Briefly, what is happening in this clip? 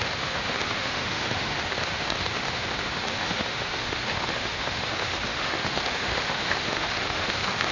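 Steady rain falling, with many individual drops ticking against a continuous hiss.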